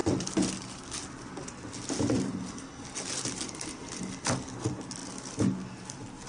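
Hands handling a pair of adidas NMD Hu sneakers and their rope laces on a cardboard shoebox: soft rustling broken by several light knocks and taps, the clearest about half a second, two and a half, and just under four and a half seconds in.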